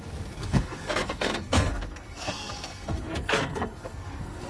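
The heavy door of a 1967 Chevrolet Impala being opened and shut as someone climbs in: three thumps over a low rumble, the second the loudest.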